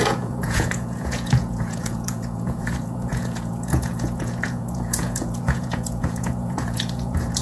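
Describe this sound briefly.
A hand mixing flour and water into a wet bread dough in a plastic bowl: soft squishing with scattered taps and scrapes, a few of them louder, over a steady low hum.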